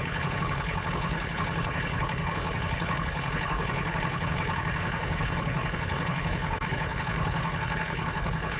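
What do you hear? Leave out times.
Engine running steadily at a constant speed: a low drone with a steady higher hum over it, unchanging throughout.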